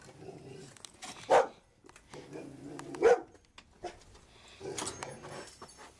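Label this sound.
dog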